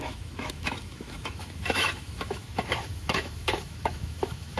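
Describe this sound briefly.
Chopped tomatoes and green chillies frying in hot oil in an aluminium pot, sizzling, while a metal ladle stirs and scrapes the pot.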